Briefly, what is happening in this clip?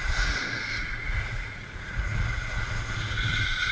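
Skis sliding over groomed, packed snow: a faint, steady hiss and scrape, with a low rumble of wind on the microphone.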